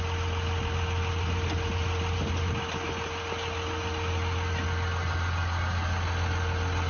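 Heavy loader's diesel engine running steadily as its hydraulic grapple claw lifts a scrap car off a trailer, with a steady low drone and a steady higher tone over it that dips a little about two and a half seconds in.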